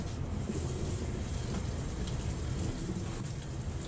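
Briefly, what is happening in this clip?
A steady low rumble of background machine noise, with plastic bag handling and a few sharp knocks.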